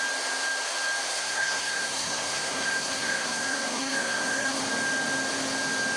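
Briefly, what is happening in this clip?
Leister hot-air plastic welding gun running, its blower and heater giving a steady blowing hiss with a thin steady whine.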